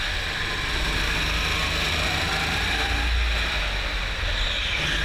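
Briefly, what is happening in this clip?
Go-kart motor heard onboard at racing speed, its pitch rising as it accelerates out of the corners and dropping again, several times over, above a steady low rumble from the kart.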